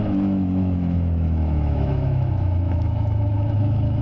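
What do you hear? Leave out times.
Racing motorcycle engine at full race pace, heard from a camera mounted on the bike's tail.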